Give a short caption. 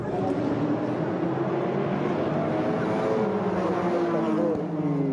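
Race commentary voices over motor-racing sound.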